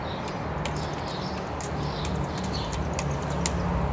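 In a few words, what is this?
bird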